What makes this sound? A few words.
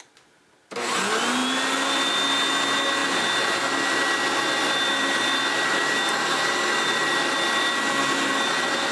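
vacuum cleaner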